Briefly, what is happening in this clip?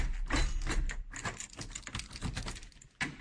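Key turning in a door's cylinder lock, with the other keys on the ring rattling.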